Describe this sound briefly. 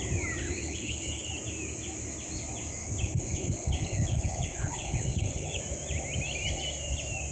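Outdoor ambience of insects and birds.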